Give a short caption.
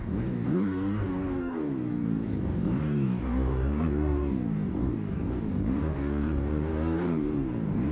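Motocross dirt bike engine heard close up from on the bike, revving up and dropping back again and again as the rider accelerates and rolls off the throttle around the track.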